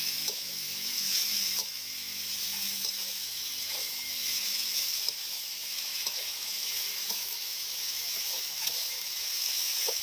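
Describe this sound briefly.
Glass noodles and cabbage sizzling in an aluminium wok with a steady hiss, while a metal spatula stirs and scrapes them, clinking against the pan again and again.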